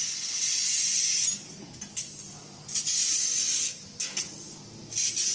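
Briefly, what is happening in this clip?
Fiber laser cutting machine (3 kW) cutting steel sheet.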